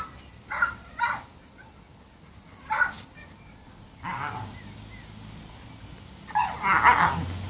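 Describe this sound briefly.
German shorthaired pointer giving short, high yelps and barks in quick clusters.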